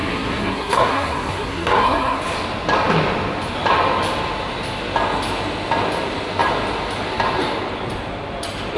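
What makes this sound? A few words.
metal clanking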